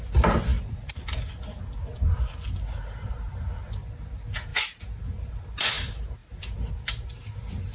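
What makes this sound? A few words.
metal file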